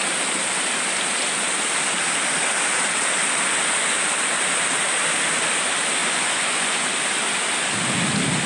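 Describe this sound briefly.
Steady rush of a flooded creek pouring over a concrete causeway, mixed with the hiss of heavy tropical rain.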